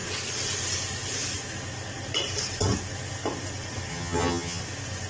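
A spatula stirring and scraping pieces of boiled mutton heart around an aluminium pressure cooker pot, with a light sizzle as the last of the cooking liquid is dried off. About four scrapes and knocks against the pot come in the second half.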